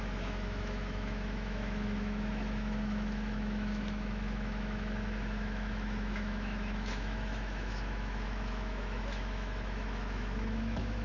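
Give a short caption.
Komatsu PC45 mini excavator's diesel engine running steadily as it works the boom, arm and bucket, with a fainter higher hydraulic note that shifts a little as the arm moves.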